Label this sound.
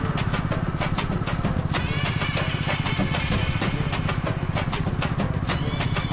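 motorcycle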